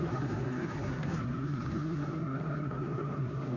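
Pellet grill's draft fan running: a loud, steady hum over a low rumble.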